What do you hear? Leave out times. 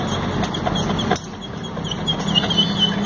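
A black Labrador panting as it climbs along a metal ladder obstacle fitted with tyres.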